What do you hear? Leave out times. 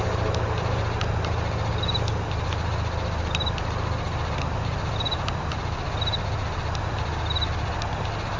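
Steady low rumble of an approaching diesel freight locomotive.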